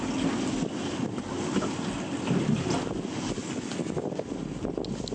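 Wind buffeting the microphone aboard an open aluminium fishing boat, over a steady wash of boat and water noise, with a brief louder gust about two and a half seconds in.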